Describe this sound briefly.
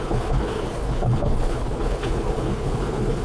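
Steady road and tyre noise inside the cabin of a moving Tesla, an electric car, heard as a low, even rumble with no engine note.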